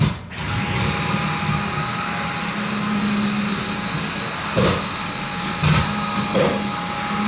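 Dyson vacuum cleaner switching on and running with a steady whine, with three short knocks about four and a half, five and a half and six and a half seconds in.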